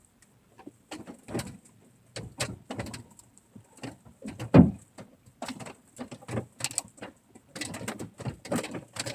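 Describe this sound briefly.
Hailstones striking the metal body and glass of a pickup truck, heard from inside the cab.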